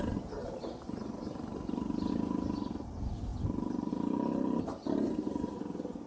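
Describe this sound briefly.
Tiger roaring in a series of calls.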